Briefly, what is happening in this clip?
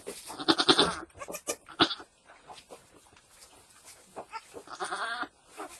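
Goats bleating, a nanny goat and her newborn kid: several short calls, with a few soft knocks and rustles between them.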